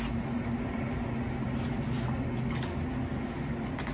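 A plastic fork clicking and scraping in a styrofoam takeout container while eating: a few faint clicks near the start, a couple in the middle and two more at about four seconds, over a steady low hum.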